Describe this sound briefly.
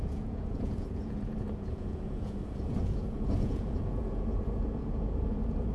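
MAN NÜ 280 city bus running under way, its six-cylinder diesel a steady low rumble. The engine note rises and falls gently with road speed, with light rattles and clicks scattered through it.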